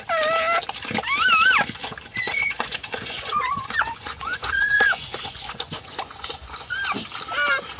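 Newborn Brittany puppies squealing and crying in about eight short, high calls that bend up and down, with soft wet clicking from the mother licking them clean.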